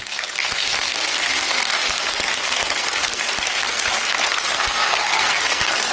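Audience applause, swelling up at the start and then holding steady.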